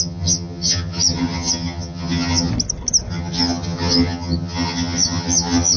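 Double-collared seedeater (coleiro) nestling begging while the adult male feeds it: a quick, uneven run of thin, high squeaks, each falling in pitch, several a second.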